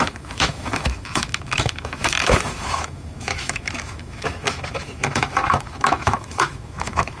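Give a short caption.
Scissors snipping the wire twist ties that hold a plastic toy playset to its cardboard packaging, heard as irregular sharp clicks and snaps with small plastic knocks in between.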